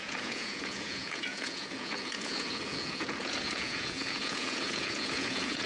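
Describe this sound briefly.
Mountain bike riding fast down a dirt trail: tyres rolling and rumbling over the dirt, the bike rattling over roots and rocks, with a few sharper knocks from hard bumps late in the run.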